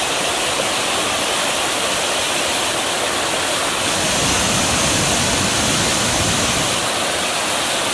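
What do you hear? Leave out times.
Snake River Falls, a river waterfall pouring over a rock ledge: a steady rush of falling water.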